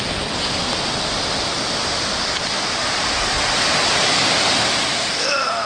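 Surf washing on the beach and wind buffeting the microphone: a steady rushing noise that swells a little about three and a half seconds in. A brief higher sliding sound comes near the end.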